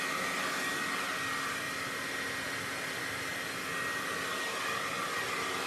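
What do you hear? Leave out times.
Handheld hair dryer running steadily, its air stream pushing wet acrylic paint across a canvas. A thin steady whine sits over the rush of air.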